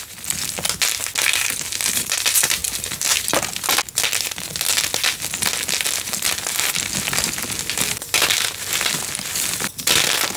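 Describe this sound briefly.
Blocks of gym chalk being crushed: a dense, continuous run of crisp, crumbly crunches and crackles.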